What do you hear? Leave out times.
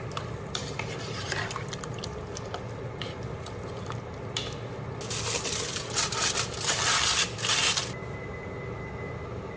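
Cooking at the stove over a steady low hum: liquid poured from a spoon, a metal ladle clinking and scraping in a pot.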